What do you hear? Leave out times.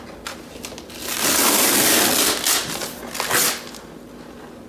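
Hands rubbing and smoothing peel-and-stick wallpaper against a wall: a soft, papery rubbing hiss.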